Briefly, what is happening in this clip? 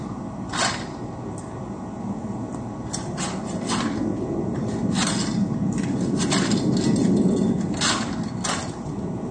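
Pruning saw cutting small twigs and branches in a tree: irregular sharp snaps and clicks over a softer rasping.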